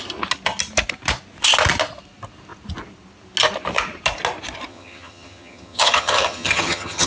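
AA batteries being pushed into the spring contacts of a plastic toy remote's battery compartment, with bursts of sharp clicks and plastic clatter, loudest about one and a half seconds in and again near the end.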